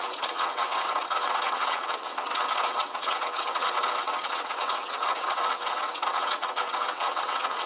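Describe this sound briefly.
Water running from the outlet of a drainpipe downspout and splashing into a puddle below: a steady, dense, fast patter.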